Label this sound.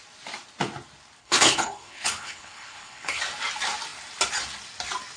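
stirring in pan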